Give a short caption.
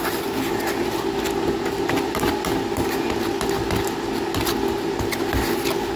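Metal putty knife scraping and tapping on a sheet-metal mixing board as it folds two-part panel adhesive together, giving scattered short clicks and scrapes over a steady background hum.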